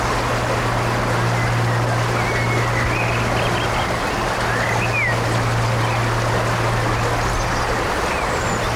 Gateshead District, UK - BlackhallMill Bridge DerwentReduxFrankKojayProject 010517 1615
Frank Kojay's "The Derwent Vale" is a hand written book and collage work bequested to Gateshead Library Archive with explicit instructions that it never be reprinted - to see the book you have to visit the archive.
This project takes inspiration from the places described and illustrated in the book and seeks to map these out using the following methods: revisiting and making audio field recordings, photographs and images using eye tracking technology at these locations along the River Derwent.
(Project by Ben Freeth and Gateshead Arts Development Team).
Sennheiser 416 shotgun mic and rycote wind shield + H4n recorder